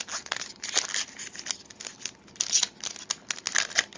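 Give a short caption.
Foil wrapper of a Pokémon TCG booster pack being torn open and crinkled by hand: a run of irregular sharp crackles and rustles.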